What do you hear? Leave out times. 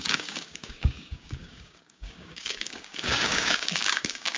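Foil wrappers of 2019 Diamond Kings baseball card packs crinkling as they are torn open and handled.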